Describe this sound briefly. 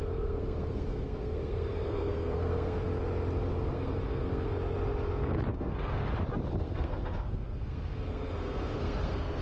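Yamaha NMAX scooter's single-cylinder engine running steadily under way, with a steady whine.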